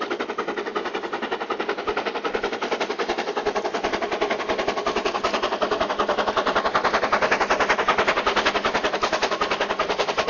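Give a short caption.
Narrow-gauge steam locomotive passing close, its exhaust chuffing in rapid beats.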